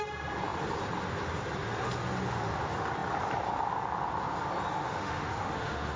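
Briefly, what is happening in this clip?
Steady noise of busy street traffic.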